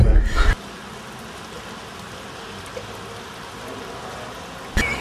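A man's voice cuts off sharply just under a second in, followed by about four seconds of steady, even background hiss with no distinct events. A sudden jump in level near the end starts new sound.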